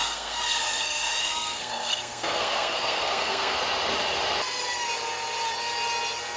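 A saw cutting through wooden framing boards, a steady cutting noise that changes abruptly twice, about two and four and a half seconds in.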